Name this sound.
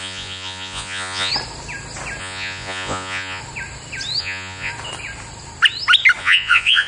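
bulbul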